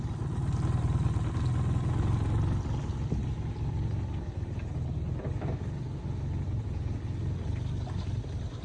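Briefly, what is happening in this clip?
Small boat outboard motor running steadily with a clear engine tone.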